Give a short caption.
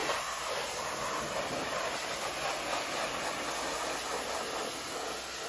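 High-pressure washer jet spraying water onto a mud-caked car's doors, windows and hood, a steady hiss that shifts and flickers as the jet sweeps across the panels.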